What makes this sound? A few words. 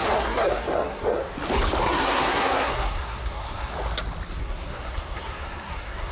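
sea waves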